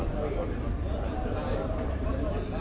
Ruhr-Universität Bochum, Bochum, Deutschland - uni-center bochum
uni-center bochum
6 September 2014, 13:43